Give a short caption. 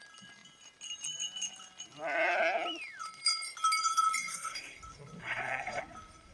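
A large flock of sheep bleating.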